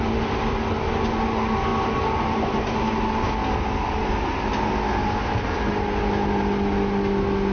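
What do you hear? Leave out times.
Seibu 2000 series electric train's traction motors whining under running noise, several steady tones held together.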